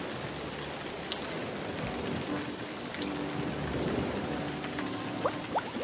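Steady rain-like hiss with fine crackling, over faint held low tones; three quick rising chirps sound about five and a half seconds in.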